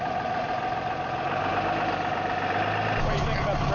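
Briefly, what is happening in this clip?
Ram 2500 pickup's engine running steadily at low revs as the truck crawls over rock.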